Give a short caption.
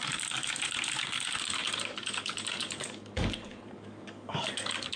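Fast typing on a backlit computer keyboard. A few scattered key clicks come first.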